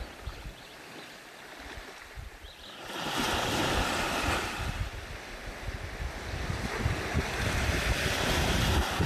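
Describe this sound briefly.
Small sea waves breaking and washing up a sandy beach.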